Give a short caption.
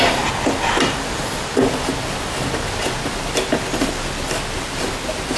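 Hand nut driver turning a bolt into a mower engine's shroud.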